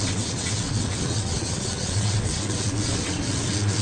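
Rosin being rubbed along the hair of a violin bow in quick back-and-forth strokes, a steady scratchy rubbing.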